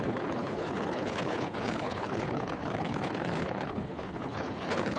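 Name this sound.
wind noise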